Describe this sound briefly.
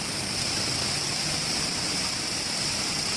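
Steady rushing of water spilling over the rim of a large plaza fountain into its basin.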